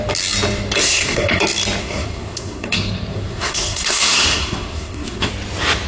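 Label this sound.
ratchet wrench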